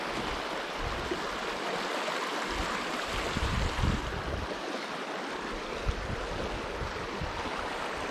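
Small mountain stream running over rocks, a steady rushing water noise, with low rumbles now and then that are strongest about three and a half to four and a half seconds in.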